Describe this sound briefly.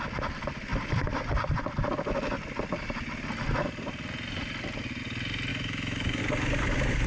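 KTM dirt bike engine running and revving while riding a rough dirt trail, with many sharp knocks and rattles from the bike going over bumps.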